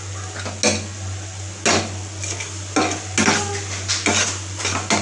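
Metal spoon stirring Maggi noodles in a metal wok, scraping and knocking against the pan roughly once a second, over a low steady hum.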